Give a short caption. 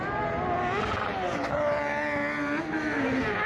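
Several motorcycle-engined kart cross buggies racing on a dirt track, their engines revving high. Overlapping engine notes climb and drop as the karts accelerate, shift and lift off through the corners.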